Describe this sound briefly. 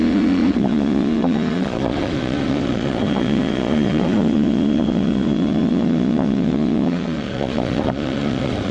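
Motorcycle engine running under way, its note changing in steps several times as the bike is ridden.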